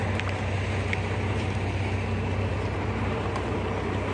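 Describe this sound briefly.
Outdoor street noise.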